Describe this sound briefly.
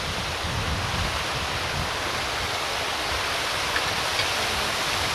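Steady rushing of water at a canal lock, with wind buffeting the microphone in an uneven low rumble.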